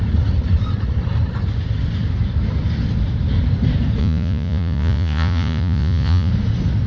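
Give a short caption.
Double-stack intermodal freight train of container well cars rolling past, a steady low rumble of steel wheels on rail.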